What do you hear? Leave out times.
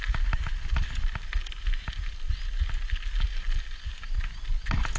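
Rigid mountain bike, a 1990 Peugeot Hurricane, ridden fast down a dirt singletrack: Michelin Wildgripper tyres rolling and crunching over dirt and stones, with the bike rattling over bumps. There is a constant low rumble of wind and jolts on the microphone, and sharper knocks over bumps.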